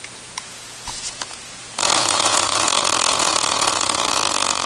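Hand-spun prize wheel with NHL team logos spinning, setting off a fast run of ticking about two seconds in that begins to slow slightly near the end.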